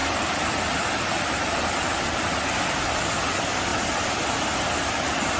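Mountain stream rushing down a smooth granite rock slab in a chute of white water, a steady even rush of water.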